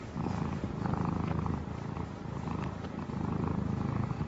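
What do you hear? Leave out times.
Domestic cat purring quietly and steadily, a low rhythmic purr, while it is being petted.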